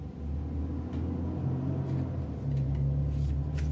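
A low, steady mechanical rumble with a faint hum, setting in about half a second in.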